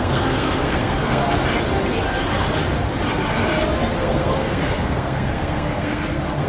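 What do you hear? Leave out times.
Shopping-mall indoor ambience.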